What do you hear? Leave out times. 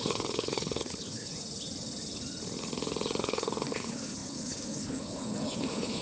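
An elderly orange-and-white cat purring steadily while it is scratched under the chin and stroked.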